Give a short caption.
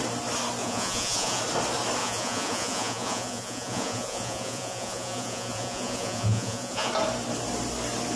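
Electric pressure washer running steadily, its water jet hissing against the dirty coil fins of a window-type air conditioner as it is cleaned.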